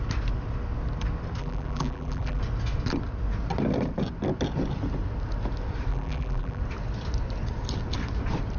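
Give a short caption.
Handling sounds from gutting a small mangrove snapper by hand on a plastic table: scattered light clicks and soft handling noises as the belly is pulled open.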